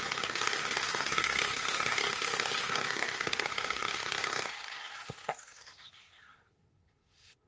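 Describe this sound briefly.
Corded Sawzall reciprocating saw cutting through a timber post, starting at once and running at a steady speed with a constant whine.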